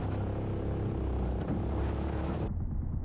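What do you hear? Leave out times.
Long-tail mud motor's small air-cooled engine running hard, driving an aluminium boat up through shallow rapids.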